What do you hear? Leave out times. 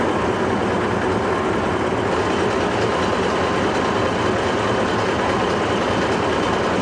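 Heavy military vehicle's diesel engine running steadily, heard up close as a dense, even rumble.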